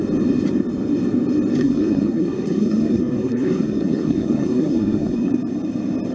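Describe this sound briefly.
Propane gas burner running steadily under a pan of roasting crushed ore, a dense low rushing noise.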